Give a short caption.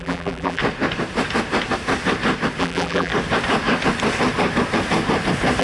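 GNR N2 class 0-6-2T steam tank locomotive working a goods train, its exhaust chuffing in quick, even beats that grow steadily louder as it draws near.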